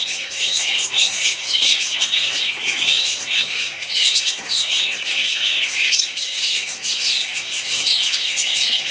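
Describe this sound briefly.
Fischer's lovebirds chirping and chattering non-stop, a dense stream of short, shrill high-pitched calls.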